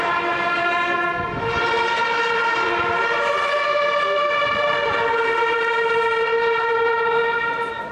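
Many hunting horns blowing long held notes together in several parts. The chord changes a few times before the notes stop near the end.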